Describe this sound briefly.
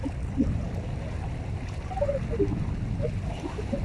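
Small waves lapping and gurgling at the lake's edge, in short scattered splashes, over a steady low rumble.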